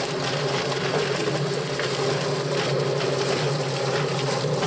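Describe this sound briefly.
Yardbird drum chicken plucker running steadily, tumbling a scalded chicken against its rubber fingers to strip the feathers, with a steady hum. A garden hose sprays water into the drum over it, adding a constant hiss.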